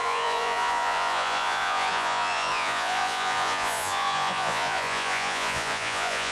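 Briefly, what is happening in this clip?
Studio audience applauding steadily, with voices whooping and shouting over the clapping.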